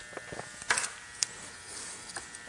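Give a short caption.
A faint, steady electrical buzz made of several even tones.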